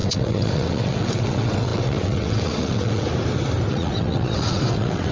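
A steady low engine hum, with two sharp clicks just after the start.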